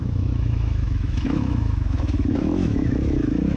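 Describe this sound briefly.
Enduro dirt bike engine being ridden hard, heard from the rider's helmet, its revs rising and falling constantly with the throttle.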